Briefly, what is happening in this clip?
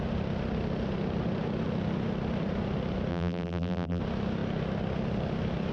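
Single-cylinder 212cc mini-bike/ATV engine, governor deleted, with a Mikuni carburettor and aftermarket exhaust, running under way with a steady rush of wind on the microphone.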